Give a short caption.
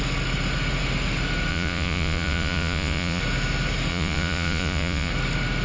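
Engine running steadily with a low drone.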